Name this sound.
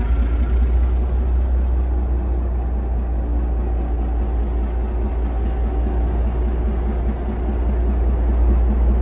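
diesel locomotive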